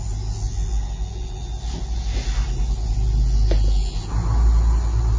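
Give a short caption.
A low, steady rumbling hum.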